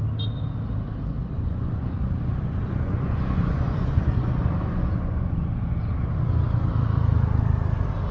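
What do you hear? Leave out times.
A motor scooter's small engine running steadily while riding, under road and wind noise that swells and eases with speed.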